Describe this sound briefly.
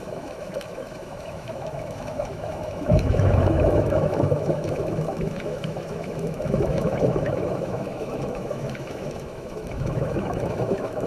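Scuba regulator breathing heard underwater.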